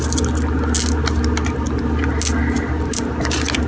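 Small loose beads clicking against each other and against the tabletop as they are handled in a palm: a few sharp clicks, about one, two and a half and three seconds in, with lighter ticks between, over a low steady hum.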